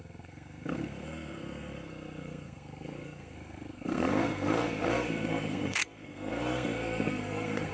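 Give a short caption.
Off-road dirt bike engine running under load, its revs rising and falling as the rider accelerates, backs off and shifts through gears on the trail.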